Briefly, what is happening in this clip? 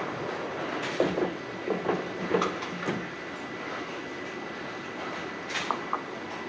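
Duckpin bowling alley din: balls rolling down the lanes with a steady rumble, and scattered sharp clatters of pins and balls knocking together. Voices murmur in the background.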